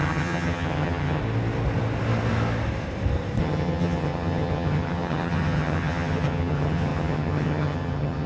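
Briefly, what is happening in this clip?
Honda Forza 300 scooter's single-cylinder engine pulling under open throttle through a quiet exhaust, with wind rushing over the microphone.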